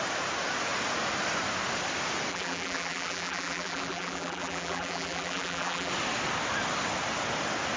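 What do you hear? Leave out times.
Ocean surf breaking and washing in over the shallows.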